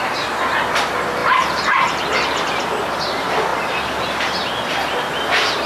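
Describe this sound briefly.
Rural dawn ambience: birds chirping over a steady background hiss.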